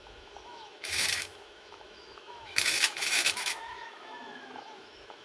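Titanium Easy-Flux 125 flux-core wire welder's arc crackling and sputtering in two short tack welds: a brief one about a second in and a longer, stuttering one around three seconds in.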